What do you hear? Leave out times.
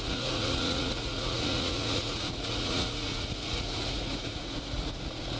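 Dirt bike engine heard from the rider's goggle camera, running hard with the throttle rising and falling over sand and mud.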